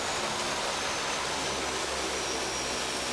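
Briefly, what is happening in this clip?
DHC-6 Twin Otter seaplane's twin turboprop engines heard from inside the cockpit on a landing approach: a loud, steady drone with a high turbine whine that wavers up and down in pitch.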